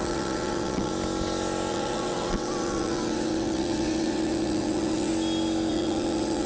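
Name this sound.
spray gun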